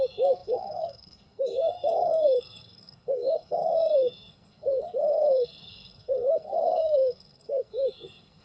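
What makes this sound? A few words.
dove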